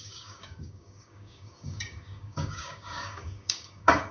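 Knife slicing raw roe deer tenderloin thinly, with a few sharp knocks of the blade; the loudest comes about four seconds in.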